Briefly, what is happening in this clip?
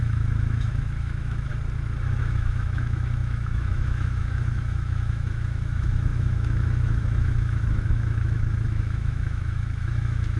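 ATV engine running steadily under way, a constant low drone with small rises and falls in level.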